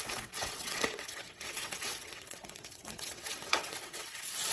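Plastic wrapping on a rolled diamond-painting canvas crinkling and crackling as it is worked open by hand, with a few sharper crackles along the way.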